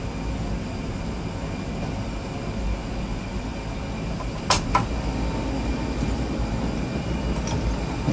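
Steady low rumble and hiss of aircraft and ramp machinery around an Airbus A320 parked at the gate. A pair of sharp clicks comes about halfway through, and a louder knock near the end.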